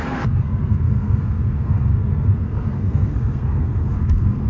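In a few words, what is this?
car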